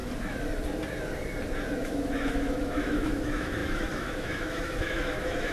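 Crows cawing in a steady run of harsh caws, about two a second, over a steady low hum.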